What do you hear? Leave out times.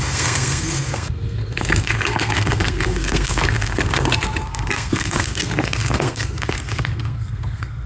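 Taped paper squishies crinkling and crackling as they are squeezed and handled, an irregular run of small crackles and clicks.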